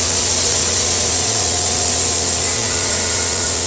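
Electric spray gun spraying melted cocoa butter onto shortbread pastry, a steady loud hiss over a low motor hum.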